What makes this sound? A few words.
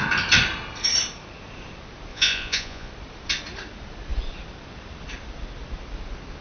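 chair lap bar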